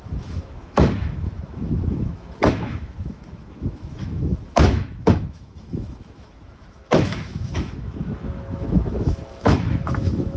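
A long-handled digging tool striking hard ground and debris again and again: about six sharp blows at irregular intervals, with scraping and crunching between them.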